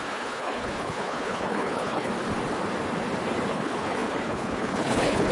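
Steady rush of the Shoshone River's flowing water, growing a little louder near the end.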